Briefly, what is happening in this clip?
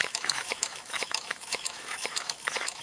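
Homemade tin-can Stirling engine running, heated by tea lights and cooled by water in its top can.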